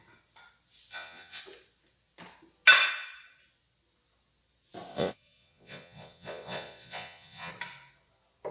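Kitchen clatter of dishes and pots. A loud clank rings about two and a half seconds in and a hard knock follows about two seconds later, then a quick run of light knocks and scrapes as a wooden spoon stirs garlic in an aluminium pot.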